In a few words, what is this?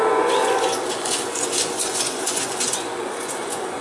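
bird wings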